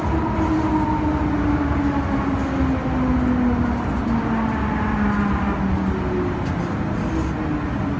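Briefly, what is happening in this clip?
MTR Island Line M-Train electric multiple unit braking into a station.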